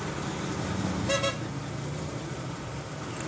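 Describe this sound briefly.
Metal lathe running with a steady hum.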